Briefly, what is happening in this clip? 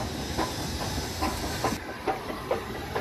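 Steam-hauled passenger train rolling past: its wheels click and clack irregularly over rail joints, over a steady hiss of steam.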